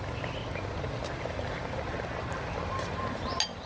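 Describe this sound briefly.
Metal spoon scooping soup from an aluminium pot into a ceramic bowl, with liquid pouring and several sharp clinks of the spoon against the pot and bowl.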